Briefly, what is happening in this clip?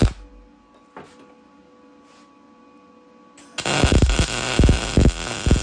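Electric arc welding on the steel battery box: two runs of welding.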